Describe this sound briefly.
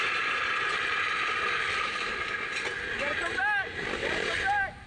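Big-wheel trikes rolling fast down an asphalt street.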